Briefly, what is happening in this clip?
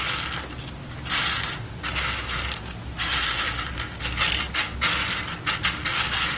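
Sunflower seeds in their shells being scooped and stirred by hand on a wooden tabletop.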